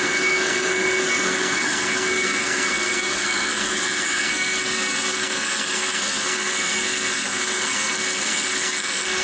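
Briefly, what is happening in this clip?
BlackBoxVac Hurricane vacuum hold-down pump running on two of its four vacuum motors, together with the shop's dust collector: a loud, steady rush of air with a steady high whine.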